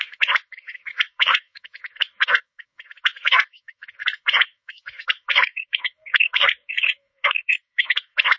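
Common quail (batair) calling: a rasping, rattling call repeats about once a second, with shorter clicking and chirping notes between.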